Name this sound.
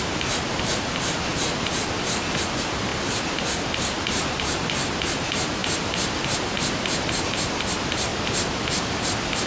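colored pencil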